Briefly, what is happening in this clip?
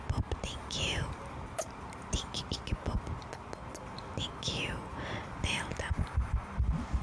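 Close-miked ASMR whispering into a microphone, breathy hissing syllables with many short clicks and soft thuds of mouth sounds and lip contact right at the grille.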